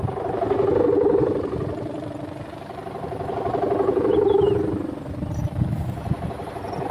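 A pegon kite's 7-metre plastic-ribbon sendaren, a bow-strung hummer, droning in flight; the buzzing hum swells and fades about every three seconds. A low, gusty rumble runs underneath.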